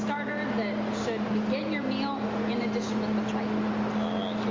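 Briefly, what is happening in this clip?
A man talking in conversation, over a steady low hum.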